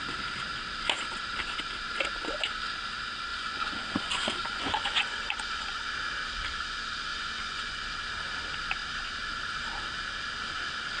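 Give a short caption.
Citroen Xsara engine running, heard from inside the cabin as a steady low rumble while the steering wheel is turned from lock to lock to circulate fresh power steering fluid.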